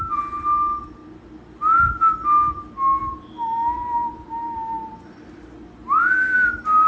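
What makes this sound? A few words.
whistling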